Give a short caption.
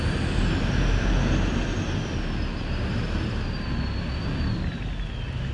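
Small boat's engine rumbling under rushing wake water and wind.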